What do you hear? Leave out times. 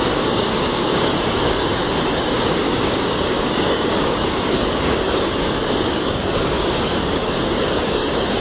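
Large waterfall at high rainy-season flow, water pouring into a churning pool: a steady, unbroken rush.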